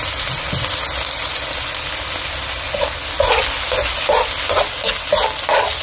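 Pork in soy-vinegar sauce with red wine sizzling in hot oil in a nonstick wok, a steady hiss. From about halfway a spoon stirs it, knocking and scraping against the pan about twice a second.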